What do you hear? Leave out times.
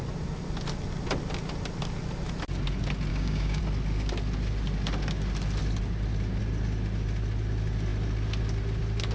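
Car driving along a wet, slushy road, heard from inside the cabin: a steady low rumble of engine and tyres, with scattered sharp clicks and ticks now and then.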